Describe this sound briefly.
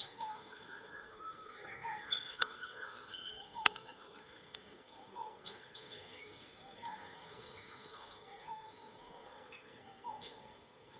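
Baby macaque giving bouts of high, wavering squeals, over a steady high insect drone.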